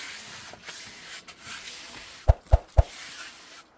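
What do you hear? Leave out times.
Gritty scraping and rubbing strokes on a rough surface.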